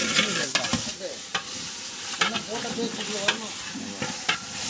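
Onions and ginger-garlic paste sizzling in a large aluminium pot while a long metal ladle stirs them, the ladle scraping and knocking against the pot about once a second.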